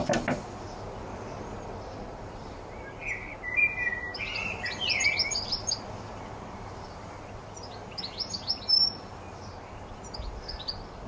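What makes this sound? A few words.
aerosol spray can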